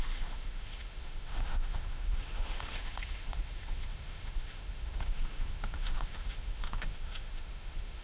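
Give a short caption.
Kayak paddle strokes through shallow water among reeds: splashing and dripping water, reed stems brushing the plastic hull, and scattered knocks and clicks.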